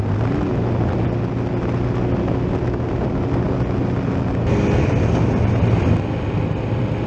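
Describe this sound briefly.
Triumph Tiger Explorer XRx's three-cylinder engine running while the motorcycle rides along, its pitch shifting in steps a few times, under steady wind rush on the helmet or bike-mounted camera's microphone.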